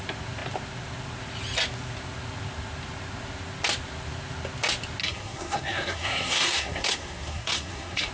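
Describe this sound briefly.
Pneumatic brad nailer firing brad nails through wooden drawer fronts.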